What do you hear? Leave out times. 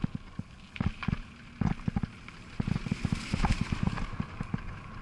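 Bicycle riding over a leaf-covered dirt forest trail: tyres crunching on leaves and grit, with irregular rattles and knocks from the bike as it jolts over bumps.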